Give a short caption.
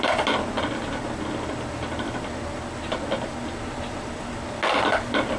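Kitten batting the ball inside a plastic circular track cat toy.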